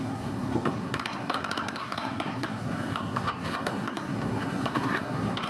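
A utensil working in a stainless-steel compartment of miso broth: rapid, irregular clicks and metal clinks that start about half a second in.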